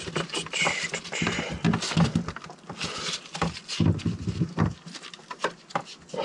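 Gloved hands fitting a brass valve onto white plastic water pipe: irregular small clicks, taps and rustles, with a short scraping hiss about half a second in.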